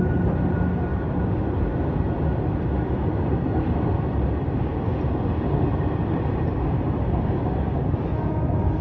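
Open-top steel freight wagons of a goods train rolling past close by: a steady rumble of wheels on the rails. A low hum, left by the electric locomotive that has just passed, fades out in the first second and a half.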